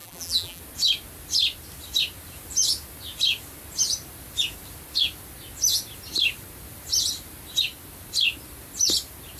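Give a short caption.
Sparrow chirping.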